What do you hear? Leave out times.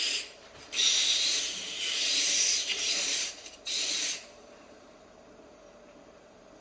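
Sandpaper wetted with walnut oil hissing against an olive wood box turning on a lathe, in four bouts of rubbing with short breaks.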